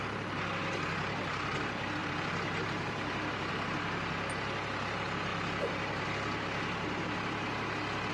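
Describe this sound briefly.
Heavy vehicle engine running steadily at a constant speed: a low, even hum with a wide rushing noise over it and no revving.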